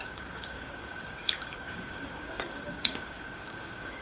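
Close-up sounds of someone eating rice and fish curry by hand: soft squishing and chewing, with a few sharp clicks, the two loudest about 1.5 s and 3 s in. A faint steady high tone sits underneath.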